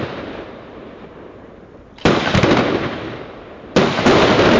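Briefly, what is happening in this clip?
Aerial fireworks bursting overhead.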